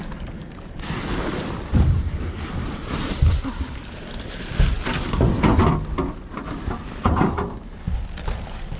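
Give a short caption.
Plastic trash bags rustling and crinkling as gloved hands dig through a dumpster, with occasional knocks from handling.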